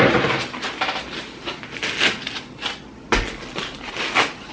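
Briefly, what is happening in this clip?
Clear plastic wrapping and box packaging rustling and crinkling in several short, separate handlings as a boxed device is lifted out.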